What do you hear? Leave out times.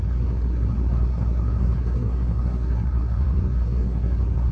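Scania N230UD OmniCity bus's five-cylinder diesel engine running loud and steady under way, heard from on board.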